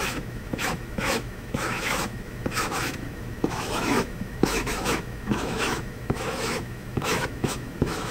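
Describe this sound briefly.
Fingernails scratching and tapping on a small thin cardboard carton: a faint, quick run of short scratchy strokes.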